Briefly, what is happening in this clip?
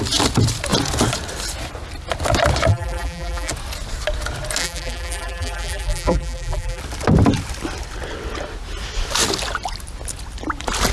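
Scattered knocks and clatter of gear being handled in a small boat.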